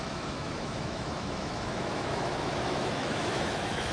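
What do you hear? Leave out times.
Suspended monorail train pulling into the station.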